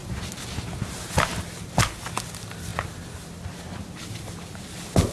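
Small axe chopping at dead conifer branches: five sharp strikes at uneven intervals, the two loudest close together near the end.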